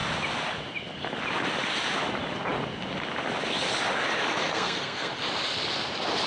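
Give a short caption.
Rustling and crackling of tent fabric being gathered up and folded, coming in several swelling waves.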